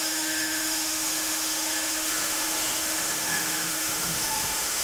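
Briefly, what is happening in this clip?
Triumph 900 Premium band sawmill with a 15 kW electric drive running loudly and steadily as its saw head travels along a log, sawing it: a mechanical hum and hiss with a few fixed tones.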